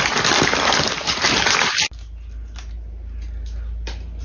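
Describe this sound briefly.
Paper burger wrappers being unwrapped and crumpled.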